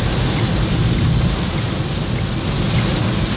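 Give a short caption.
Very heavy rain beating on a car's roof and windscreen, heard from inside the cabin, over a steady low rumble of the car driving through water lying on the road.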